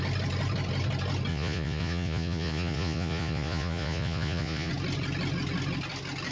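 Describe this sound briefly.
1957 Plymouth Belvedere's engine idling steadily, very noisy with no exhaust system fitted.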